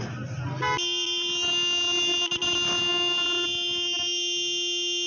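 Japanese Denso low-tone electric disc horn sounding a steady, loud blast that starts about a second in and holds for nearly five seconds, cut out twice very briefly near the middle. It is being test-sounded after its diaphragm plate was replaced and adjusted.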